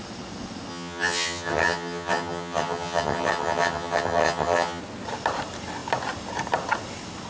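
Hand-lever can opener cutting around the rim of a large tin can: an irregular run of sharp metallic clicks and crunches, a few a second, as the blade is levered through the lid in short strokes. It starts about a second in and stops near the end.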